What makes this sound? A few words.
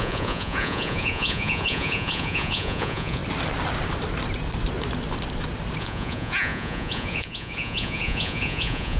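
bird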